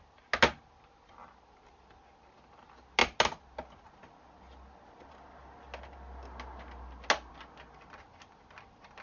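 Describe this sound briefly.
Sharp plastic clicks and taps from the bottom cover of an Acer Nitro 5 laptop being handled and pried open with a plastic pry tool. A handful of clicks come at irregular intervals.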